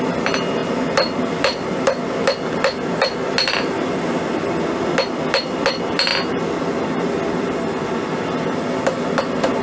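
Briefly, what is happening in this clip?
Hand hammer striking red-hot quarter-inch round steel on a steel-block anvil, each blow a sharp ringing clang.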